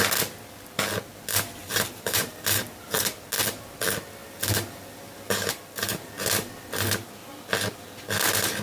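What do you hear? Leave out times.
Stick (arc) welding on scrap steel.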